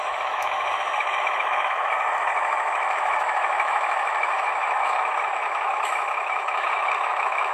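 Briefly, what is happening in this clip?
H0-scale model of a DR class 106 diesel shunter running along the track.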